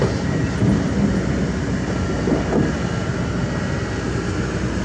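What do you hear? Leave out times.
Kobelco SK200 hydraulic excavator digging in a riverbed: its diesel engine runs steadily under load while the steel bucket clanks and scrapes against river rocks again and again, with water splashing as it digs.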